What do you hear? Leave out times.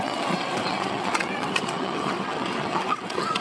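Battery-powered ride-on toy Jeep running, its plastic wheels rolling on asphalt with a steady rumble.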